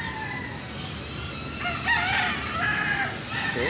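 A rooster crowing, with a crow that rises and bends in pitch about two seconds in.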